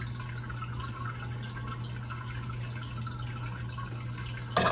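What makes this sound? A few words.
battery terminal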